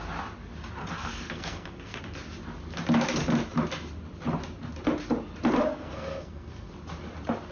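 A white plastic chair knocking, clattering and scraping on the floor as it is lifted and moved about, with a cluster of knocks in the middle.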